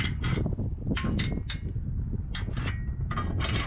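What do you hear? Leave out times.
Metal clinking and knocking, many short irregular strikes, as a steel pin and bracket are worked on a John Deere planter's adjustment, over a steady low rumble.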